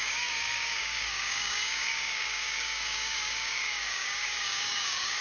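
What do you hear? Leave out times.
8-inch orbital sander with 40-grit paper running steadily, grinding down cured short-strand fibreglass body filler.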